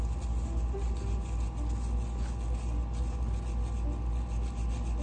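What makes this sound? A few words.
wire brush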